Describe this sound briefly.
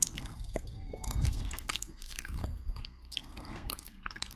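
ASMR mouth sounds made right against a microphone: lip and tongue clicks, smacks and pops in irregular clusters.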